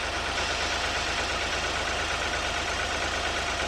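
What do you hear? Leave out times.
Tractor engine idling steadily, kept running to circulate methyl hydrate through the hydraulic oil, which is suspected of holding frozen water.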